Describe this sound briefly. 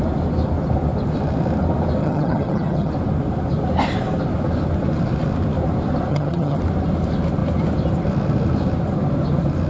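Steady low outdoor background rumble.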